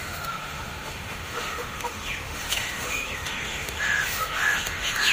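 Birds calling: a run of short, high calls that fall in pitch, starting about one and a half seconds in and coming more often toward the end, over a faint outdoor hiss.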